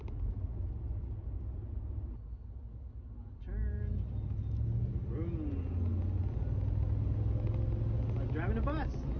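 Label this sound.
motorhome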